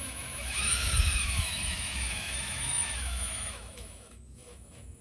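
An engine drone that swells about a second in, wavers slowly in pitch and fades away near the end, with a thin steady high whine above it.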